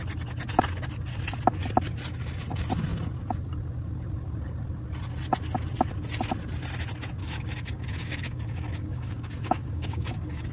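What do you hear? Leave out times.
Cloth rubbing and polishing a knurled brass screwdriver handle: soft scratchy rubbing that comes and goes, with scattered small clicks and taps of the brass pieces.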